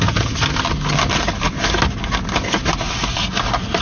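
Crackling, scraping handling noise from a cardboard bakery box and a crunchy cinnamon roll being pulled apart by hand, with a sharp click about two seconds in.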